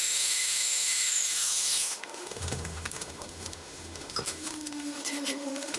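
A high-speed handheld power tool runs with a high whine for about two seconds, then is switched off and spins down, its pitch falling. Afterwards, a few faint clicks and knocks over a low hum.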